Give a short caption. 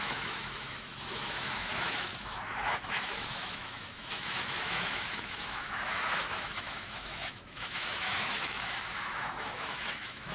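Thick soapy lather being squeezed and worked by hand.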